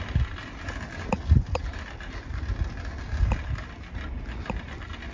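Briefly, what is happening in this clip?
Bicycle ridden along an asphalt road: a steady low rumble with scattered clicks and rattles from the bike.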